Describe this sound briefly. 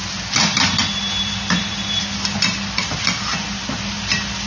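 Spatula scraping and clicking against a metal pot as thick masala is stirred and fried, in quick irregular strokes over a faint sizzle. A steady low hum runs underneath.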